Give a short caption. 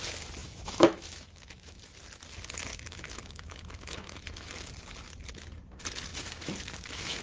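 Plastic courier mailer bag crinkling and tearing as it is handled and ripped open by hand, with a few sharp loud crackles along the way.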